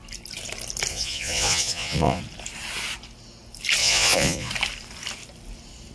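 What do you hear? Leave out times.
A bare hand mixing wet baghrir batter in a bowl: squelching and sloshing of liquid worked into flour.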